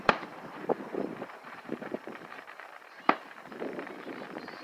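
Aerial firework shells bursting in a display: two sharp bangs, one just after the start and a second about three seconds in, with fainter pops between them.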